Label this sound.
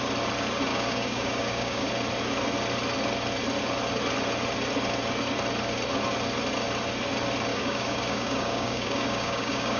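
metal lathe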